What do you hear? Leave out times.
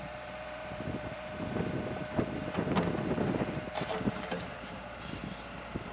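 Backhoe running with a steady whine while its toothed bucket scrapes and scoops dry, hard soil in a trench, in several rough bursts.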